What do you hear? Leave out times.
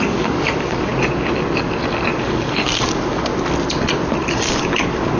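Close-miked chewing of a hand-fed mouthful of nasi kandar rice and curry: wet mouth sounds with scattered sharp clicks, a few of them louder.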